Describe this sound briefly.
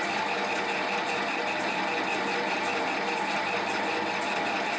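Sieg SC4 bench lathe running with its fine power feed engaged while a boring bar cuts inside the bore of the eccentric strap: a steady machine whine with several held tones.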